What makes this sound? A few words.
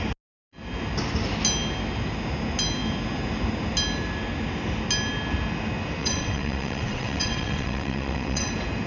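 bell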